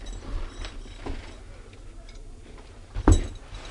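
A few faint ticks and rustles over a steady low hum, then a single loud thump about three seconds in.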